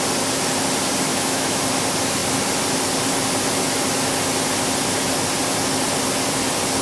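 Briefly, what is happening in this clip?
Niigata HN-80C horizontal machining center running, a steady hum and hiss with several held tones.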